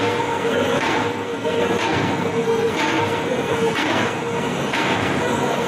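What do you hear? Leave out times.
Cardboard sheet-cutting machine running.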